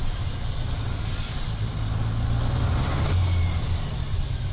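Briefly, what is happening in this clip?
Motorcycle engine heard from the rider's position, rising in pitch as it speeds up several times, over a steady low rumble of engine and wind.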